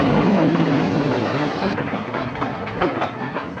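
A dynamite explosion blowing apart a wooden railroad car: the blast's rumble is loud at first and dies away over about two seconds. Scattered clatters of falling wooden debris follow.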